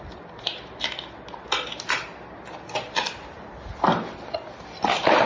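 Corrugated cardboard shipping box being torn open and handled: a run of irregular sharp crackles and scrapes, the loudest about four and five seconds in.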